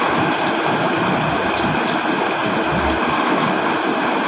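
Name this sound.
rain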